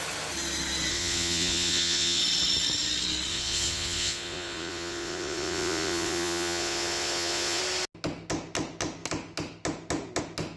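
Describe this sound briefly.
A table saw runs steadily.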